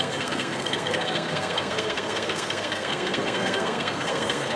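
Model train running: a fast, steady mechanical rattle, with a crowd chattering behind it.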